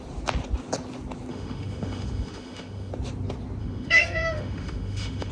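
Domestic cat meowing twice: two short meows about five seconds apart, each falling slightly in pitch at the end.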